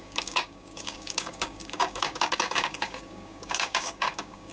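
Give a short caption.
A fork clinking and scraping against a bowl in irregular quick taps, mashing butter together with garlic puree and parsley.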